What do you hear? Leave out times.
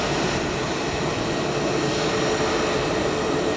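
Airbus A320neo airliner's turbofan engines running at taxi power as the jet rolls along the taxiway: a steady rushing noise with a steady hum and fainter, higher whines running through it.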